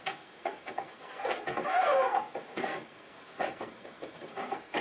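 Steel rear axle of a Polaris Scrambler 400 ATV being slid by hand through the greased axle bearing carrier: irregular light metal clicks and knocks. About two seconds in there is a louder scrape with a short wavering squeak.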